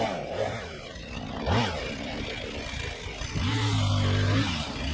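Chainsaw cutting brush and small stems close to the ground, revved in bursts: a short rev about one and a half seconds in, then two longer held full-throttle runs in the second half.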